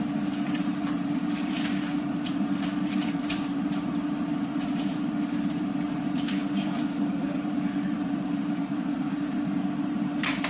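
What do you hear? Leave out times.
Steady hum of a running kitchen appliance's motor or fan, with a few scattered light clicks and knocks from kitchen work.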